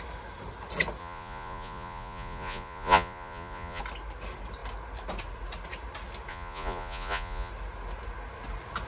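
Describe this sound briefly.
Scattered knocks, clicks and rustling of hands-on work.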